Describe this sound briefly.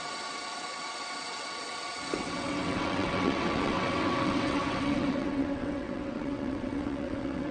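Induction forge whining with several steady high tones as it heats a steel railroad spike.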